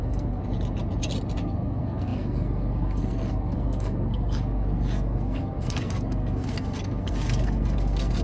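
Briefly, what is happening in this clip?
Potato chips being crunched and chewed.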